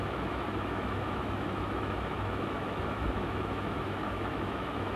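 Steady low hum with an even hiss, unchanging throughout.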